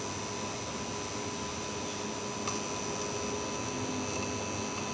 Poznan, Jezyce district, at the office, bathroom - glitchy halogen lamp
a small halogen light in the bathroom buzzing.
Poznań, Poland, 6 March